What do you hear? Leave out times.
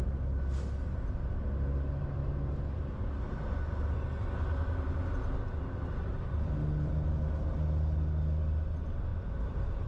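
Volvo VNL 760 semi truck driving at a steady pace: a steady low engine drone and road rumble.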